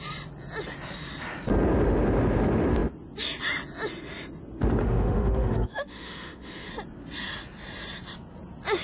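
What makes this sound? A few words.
gasping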